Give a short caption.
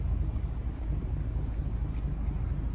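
Steady low rumble of a motor yacht under way, mixed with wind on the microphone.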